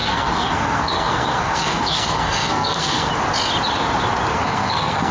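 Small birds chirping in short, high, repeated calls over a faint, steady outdoor hum.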